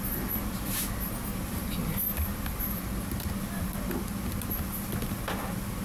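A few scattered computer keyboard key clicks, irregular and sparse, as a password is typed and deleted, over a steady low electrical hum.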